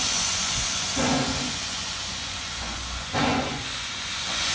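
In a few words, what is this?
steam locomotive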